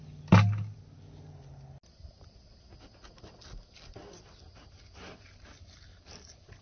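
A loud thump about half a second in, then faint scraping and ticking of a fillet knife cutting into a red grouper on a table, over a steady high whine.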